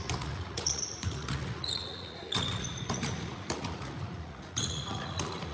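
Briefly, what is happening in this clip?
A basketball bouncing on a hardwood gym floor during pickup play, with irregular thuds, and short high sneaker squeaks as players run and cut on the court.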